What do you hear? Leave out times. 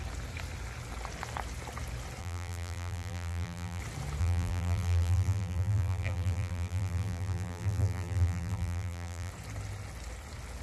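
Whole red snapper deep-frying in a skillet of hot oil: steady sizzling hiss with scattered pops and crackles.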